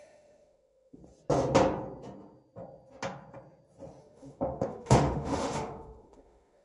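A screwdriver prying at the plastic retaining clip on a dryer drum support wheel's metal shaft: a series of sharp knocks and clatters, metal on metal and plastic, the loudest about two-thirds through.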